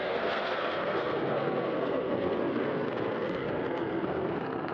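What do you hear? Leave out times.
BAE Hawk jet trainer taking off and climbing away, its single Adour turbofan giving a loud, steady jet roar. The pitch falls gradually as it passes and recedes.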